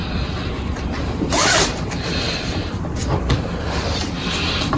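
Nylon webbing strap being pulled and slid through a tri-glide buckle on a scuba harness, a faint rasping slide; the loudest pull comes just under two seconds in, followed by several softer rubs.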